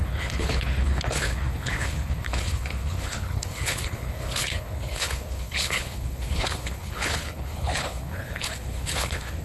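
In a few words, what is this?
footsteps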